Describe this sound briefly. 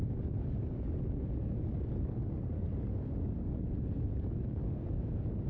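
BMW R 1150R's flat-twin boxer engine running steadily while the motorcycle is ridden, with a rush of wind over the microphone.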